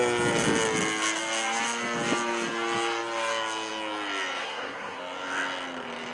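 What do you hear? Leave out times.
A 3DHS Extra 330LT radio-controlled plane flying overhead.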